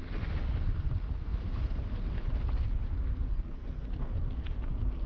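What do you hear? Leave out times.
Wind buffeting the microphone of a camera on a moving mountain bike, over the steady rumble of tyres rolling on a rough dirt road, with scattered sharp clicks and rattles.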